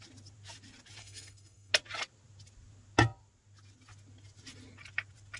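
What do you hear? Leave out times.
Handling of a Glock pistol's polymer frame and steel slide, likely being taken apart, with several sharp clicks and clacks.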